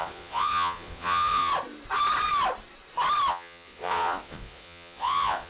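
A young man screaming in short, high-pitched bursts, about seven in quick succession, each rising and falling in pitch, in panic at a fountain firework spraying sparks indoors. A faint steady hiss runs beneath the screams.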